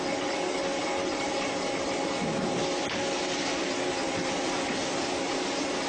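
Steady mechanical hum with a faint constant whine, broken once about halfway through by a sharp click.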